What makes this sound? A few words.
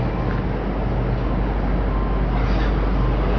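train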